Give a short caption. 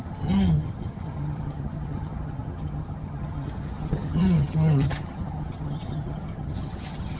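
Steady low rumble inside a parked vehicle's cab, with a few short falling 'mm' hums of enjoyment from a woman eating a sandwich.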